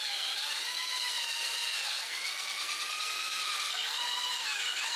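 Power drill spinning an aluminium bicycle seatpost chucked in it while 1500-grit sandpaper is held against the post: a steady motor whine that wavers in pitch, dipping briefly about two seconds in and again about four seconds in, over a sanding hiss.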